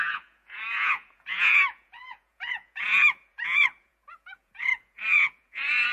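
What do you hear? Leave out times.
Waterfowl calling: a long run of short nasal honks and quacks, one after another.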